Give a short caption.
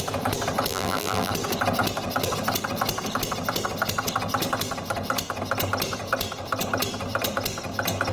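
Small homemade compressionless two-stroke combustion engine running.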